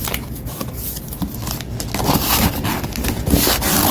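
A sealed trading-card box being opened by hand: wrap and tape tearing and packaging crinkling, with scattered small clicks and scrapes.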